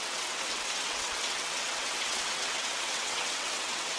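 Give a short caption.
Steady rain falling on dense tropical garden foliage, a constant hiss of drops on broad leaves.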